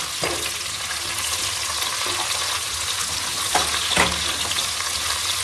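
Whole spices and green herb leaves sizzling in hot oil in a pan, stirred with a metal ladle that scrapes and clinks against the pan a few times.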